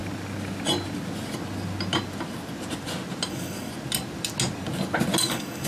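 Scattered sharp metal clicks and clinks of small steel rifle parts being handled and fitted, as the ejector is set back onto the receiver of a Chiappa Little Badger .22 rifle. The loudest click comes about five seconds in.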